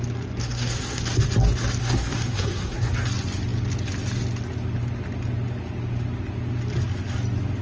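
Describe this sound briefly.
Plastic wrap crinkling and rustling as a sandwich is wrapped tightly by hand.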